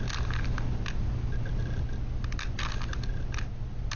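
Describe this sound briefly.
Plastic 3x3x3 Rubik's cube being turned by hand.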